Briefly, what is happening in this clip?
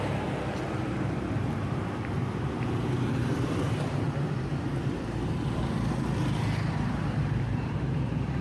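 Motor scooters riding past one after another, small engines running steadily over continuous road traffic noise.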